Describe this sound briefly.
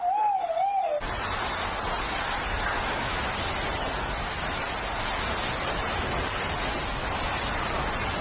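Hurricane-force wind.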